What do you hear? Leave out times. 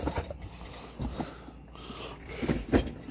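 Old cardboard boxes being handled and shifted about in a plastic storage bin: irregular scraping and rustling with a few light knocks.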